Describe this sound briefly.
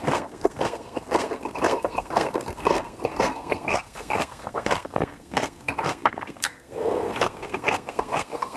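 Close-miked wet chewing and lip-smacking of jjapagetti, instant black-bean-sauce noodles, in a rapid run of sticky clicks.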